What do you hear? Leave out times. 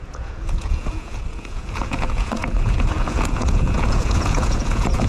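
Mountain bike ridden along a trail.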